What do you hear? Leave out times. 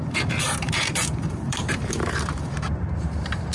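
Solar panel wires being bundled and zip-tied along a metal racking rail: intermittent scraping and rustling of cables against the rail, with longer zipper-like ratcheting as nylon cable ties are pulled tight.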